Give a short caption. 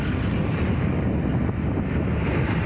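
Steady wind rushing over the microphone, mixed with vehicle engine and road noise, while riding along a road.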